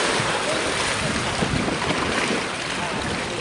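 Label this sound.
wind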